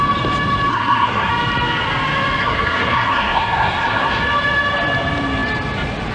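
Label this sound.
voice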